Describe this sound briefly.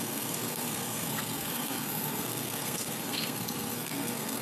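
Garlic and shallots sizzling in butter in a frying pan, with a spatula clicking and scraping against the pan.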